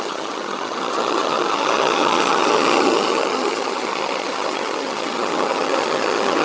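Sea waves washing over shoreline rocks: a steady rush that swells and eases gently, with a brief louder surge near the end.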